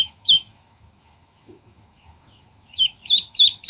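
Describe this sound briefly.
Ducklings peeping.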